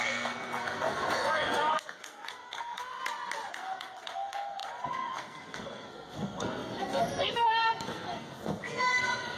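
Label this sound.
scoreboard horn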